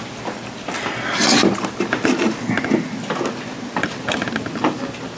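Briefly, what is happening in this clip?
Handling noise from a wooden birdhouse and the dried mud wasp nest taken out of it: scattered light taps and clicks.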